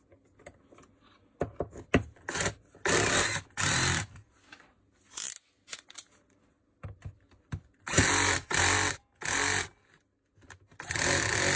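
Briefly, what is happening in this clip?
Cordless drill-driver running in several short bursts as it backs screws out of a demolition hammer, with clicks and knocks of parts and tools being handled between the bursts.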